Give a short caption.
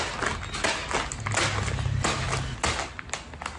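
Crispy chicharon (pork rinds) being crushed by hand inside their plastic bag.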